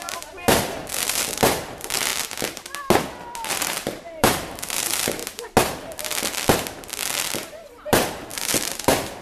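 Aerial fireworks shooting up and bursting in a steady series, about eight sharp bangs a second or so apart, each followed by crackling. Voices of onlookers are heard between the bangs.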